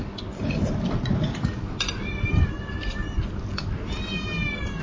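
A cat meowing twice: two long, drawn-out calls, the first about two seconds in and the second about four seconds in, over light clicks of spoons on plates.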